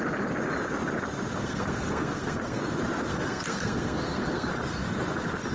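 Diesel engine of a JR West KiHa 40 railcar idling steadily while the car stands at the platform.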